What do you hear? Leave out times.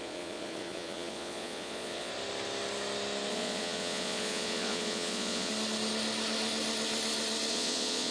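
Pro Stock diesel pulling truck, a Cummins-powered Dodge Ram, running flat out as it drags the weight sled, with a high turbo whistle over the engine.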